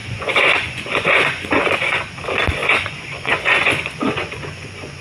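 Harvesting sickle on a long pole cutting at the stalk of an oil palm fruit bunch: repeated rasping strokes about one and a half a second, with one sharp click partway through, easing off near the end.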